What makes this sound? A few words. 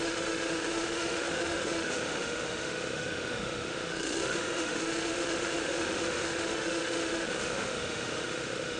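lawn mower engine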